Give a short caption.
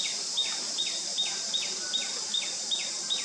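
Steady high-pitched drone of a tropical insect chorus.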